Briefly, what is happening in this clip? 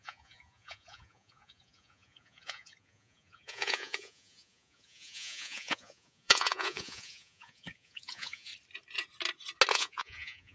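Soft footsteps through grass.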